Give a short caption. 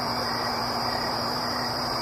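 Crickets chirping steadily in one continuous high-pitched trill, over a low steady hum and background hiss.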